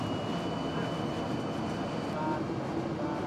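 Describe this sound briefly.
Steady drone of aircraft engines and rushing air heard from inside an aircraft cabin in flight, with a thin steady high tone above it.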